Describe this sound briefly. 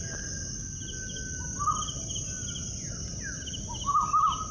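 Birds calling.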